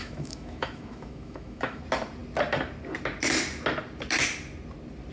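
Wax crayons being handled and set down on a hard tabletop. Light clicks come first, then two louder clatters about three and a half and four and a half seconds in.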